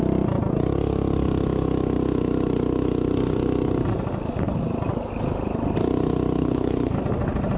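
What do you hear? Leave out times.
A Predator 212cc single-cylinder four-stroke engine on a DoodleBug DB30 mini bike, Stage 1 with the governor removed, running hard under load as the bike is ridden.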